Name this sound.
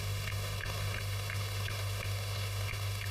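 hum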